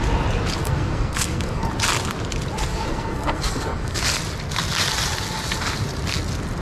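Footsteps in flip-flops crunching through dry leaf litter and twigs on a forest floor: irregular crackles and snaps every half second or so, over a steady low rumble.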